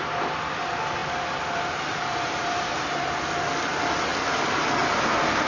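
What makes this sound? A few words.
vehicle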